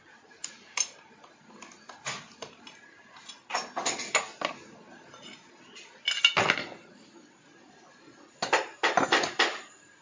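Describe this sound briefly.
Metal parts of a Bedford truck starter motor being dismantled on a workbench.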